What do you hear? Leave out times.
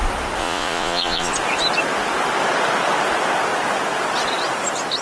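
Outdoor ambience.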